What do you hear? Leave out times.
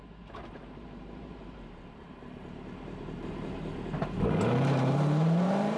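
Lexus LC 500's 5.0-litre naturally aspirated V8 and exhaust, revved again and again with quick throttle blips while standing still. It drops back to a quieter running sound.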